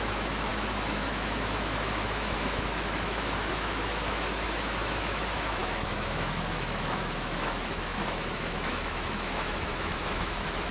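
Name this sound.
stream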